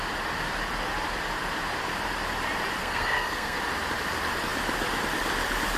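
Steady rumble and low hum of a Chiltern Railways Class 165 diesel multiple unit standing at the platform with its engines running, under a wash of station platform noise.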